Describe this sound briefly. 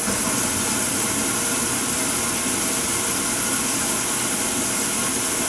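A steady electrical hum.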